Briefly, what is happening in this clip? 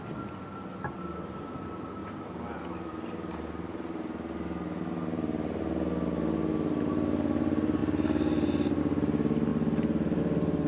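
Street traffic.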